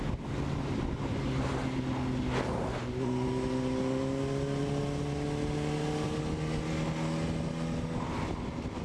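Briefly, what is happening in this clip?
Yamaha R1 inline-four engine pulling under steady throttle while riding.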